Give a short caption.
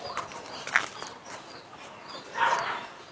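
Muscovy ducks calling, soft and low.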